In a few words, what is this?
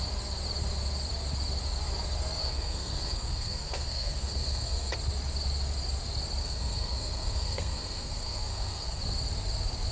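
insects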